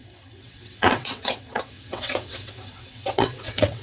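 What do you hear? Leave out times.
Metal spoon clinking and tapping as spices are spooned out and tapped off onto a pile of breadcrumbs: scattered sharp taps, some in quick clusters, over a faint low hum.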